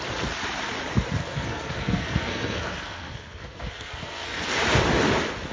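Sea waves washing, with wind buffeting the microphone in frequent low thumps and a louder rush of wind and water about four and a half seconds in.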